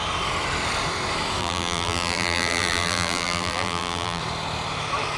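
Airliner's engines running as it passes overhead, a steady loud rush whose tone sweeps down and back up about halfway through.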